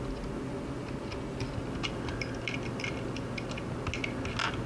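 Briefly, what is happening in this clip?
Light, scattered clicks and taps of a small screwdriver and screws against the plastic drone body and metal gimbal bracket as the screws are set in.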